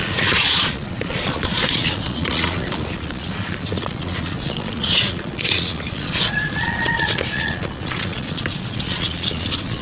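Live fish flapping and knocking against a metal basin as they are handled, with a few brief splashy slaps among the clicks. A rooster crows once in the background, a held call of about a second midway through.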